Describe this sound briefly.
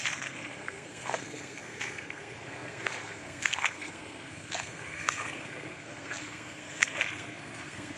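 Someone walking through a wet rice paddy.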